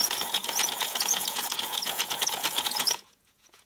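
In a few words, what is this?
pencil sharpener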